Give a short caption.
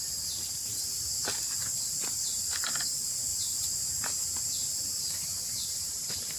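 Steady high-pitched chorus of insects, with a faint regular pulse, over a low background hum.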